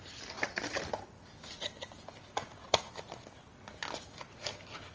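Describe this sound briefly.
Cardboard product box being opened and unpacked by hand: scattered scrapes, rustles and light clicks of card and plastic.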